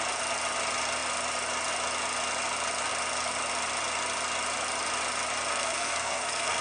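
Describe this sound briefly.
Film projector running: a steady mechanical whir with a constant hum and no change.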